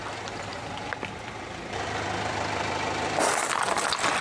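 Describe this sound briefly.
A car tyre rolling onto plastic toys and plastic bottles and crushing them, with sharp cracking and crunching over the car's engine running. The segments change suddenly several times, each with its own cluster of cracks.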